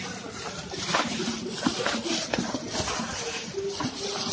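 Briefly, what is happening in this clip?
Hand mixing and pressing a still-crumbly flour-and-oil dough in a glass bowl: irregular soft taps, pats and clicks of fingers and dough against the glass.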